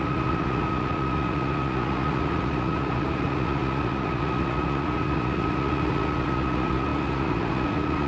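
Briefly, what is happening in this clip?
Bell OH-13 Sioux helicopter's piston engine and main rotor running steadily in flight, heard from inside the cockpit. The noise is constant throughout, with a steady high whine over it.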